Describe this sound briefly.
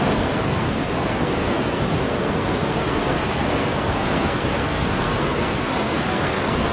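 Steady rushing of a tall waterfall, an even wash of falling water.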